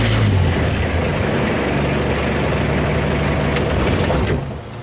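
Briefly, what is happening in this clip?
Toyota Tamaraw's 2C four-cylinder diesel engine running at a steady idle, its pitch shifting slightly a couple of times.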